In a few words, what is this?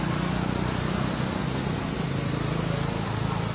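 vehicle engine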